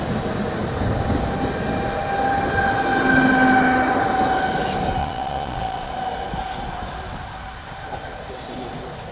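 Electric multiple-unit commuter train, a Pesa Elf at the rear, passing close and then receding: wheels rumbling on the rails, with a steady whine from the electric drive. The sound is loudest about three and a half seconds in, then fades as the train moves away.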